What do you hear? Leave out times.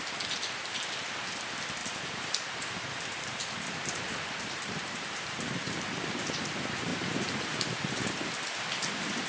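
Steady rain falling, an even hiss with many individual drops ticking close by.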